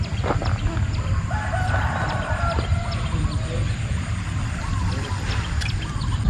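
A rooster crowing once, about a second in, with a few shorter chicken calls later, over a steady low rumble.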